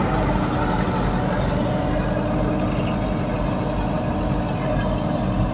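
Massey Ferguson 385 tractor's four-cylinder diesel engine running steadily under load as it pulls a laser land-levelling blade through loose sandy soil, slowly growing fainter.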